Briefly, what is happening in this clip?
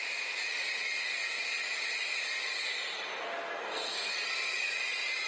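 H5 series Shinkansen train rolling slowly along the platform as it pulls in to stop.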